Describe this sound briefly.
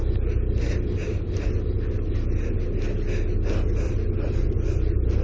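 Boat's engine running steadily, a low drone that holds its pitch. Faint scattered ticks sit over it.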